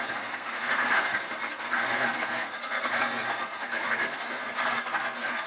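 Twin-turbo 5.2-litre V8 of a 1999 Dodge Durango running at an uneven, choppy idle, not yet tuned.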